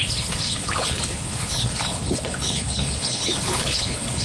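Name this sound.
boat paddle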